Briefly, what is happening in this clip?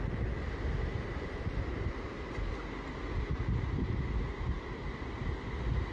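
Floodwater rushing in rapids across a flooded field, a steady roar of moving water.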